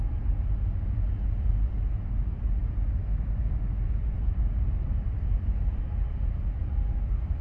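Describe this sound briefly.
Steady low engine rumble of a boat running on the water, with no breaks or changes.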